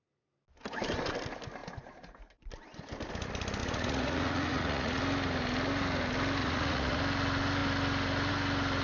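Kohler 7000 series V-twin mower engine cranking over for about two seconds, then firing and picking up to a steady, even run.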